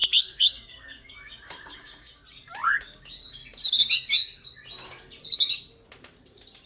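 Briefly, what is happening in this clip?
White-rumped shama (murai batu) singing loudly in a string of varied phrases. Short sharp notes alternate with long, rapid trills that sweep down in pitch, separated by brief pauses.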